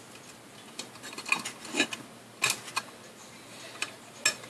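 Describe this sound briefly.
Small sharp clicks and taps of a plastic LED controller box and a wire lead being handled as the lead is pushed into the controller's screw terminal. The ticks come irregularly.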